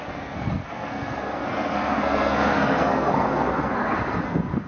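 Race commissaires' van passing close by, its engine and tyre noise swelling to a peak about three seconds in, then falling away near the end.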